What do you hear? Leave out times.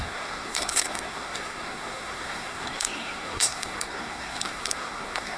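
A shallow stream trickling over rocks throughout.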